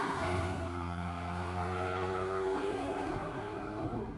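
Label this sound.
car exhaust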